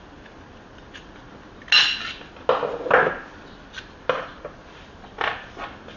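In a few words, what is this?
motor housing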